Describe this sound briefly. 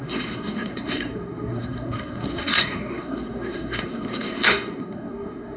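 Crisp pan-fried galunggong (round scad) being picked up and pulled apart by hand: an irregular crackling and tearing of the dry fried skin and fins.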